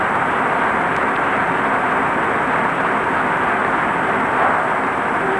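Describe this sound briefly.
Steady, loud mechanical roar filling the bus garage, holding the same pitch and level throughout.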